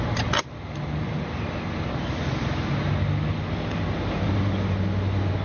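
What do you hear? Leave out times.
Steady drone of vehicle engines and traffic, broken by three sharp clicks with brief dips in level.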